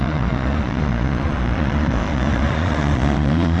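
Steady traffic hum with a van approaching, its road noise growing louder near the end.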